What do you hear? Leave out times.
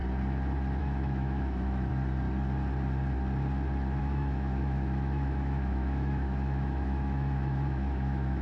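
Small outboard motor running at a steady speed, pushing an inflatable boat along.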